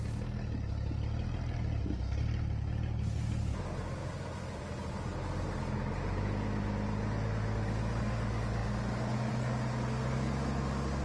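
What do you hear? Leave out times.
Heavy truck engine running continuously.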